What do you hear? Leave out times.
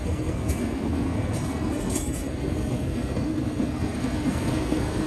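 Freight train of auto-rack cars rolling past close by: a steady rumble of steel wheels on rail, broken by several brief high-pitched wheel squeals.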